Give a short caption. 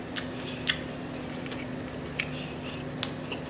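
Close-miked chewing of crispy fried catfish fillet.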